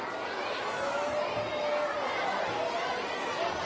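A hall full of children chattering all at once: a steady hubbub of many overlapping voices with the echo of a large room.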